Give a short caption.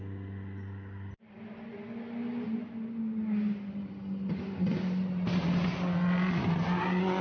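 Rally car engines revving hard as the cars climb the hill one after another, the pitch rising and falling through gear changes.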